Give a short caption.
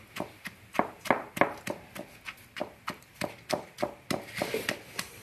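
Stone pestle pounding chillies, shallots and garlic in a granite mortar (cobek).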